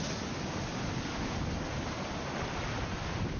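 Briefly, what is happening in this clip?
Storm waves surging and washing around small moored motorboats, with strong wind buffeting the microphone.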